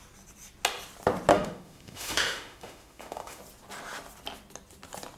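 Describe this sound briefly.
A metal blade slitting the seal of a small cardboard box, and the box being handled and opened: scattered scrapes and clicks, with a couple of sharper knocks.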